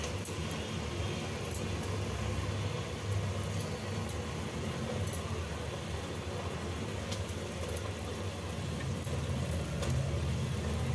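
Steady low kitchen hum, with faint scattered crackles from tomato gravy cooking in an aluminium pot as raw mutton kofta balls are dropped in by hand.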